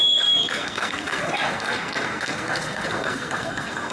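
A short, steady, high whistle blast right at the start, the loudest sound here, typical of a referee's whistle after a shot at goal, followed by players' voices calling and shouting on the pitch.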